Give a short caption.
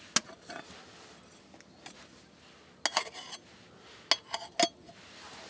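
Cookware being handled while cooking breakfast: a series of sharp clinks and knocks, the first and loudest with a short ring.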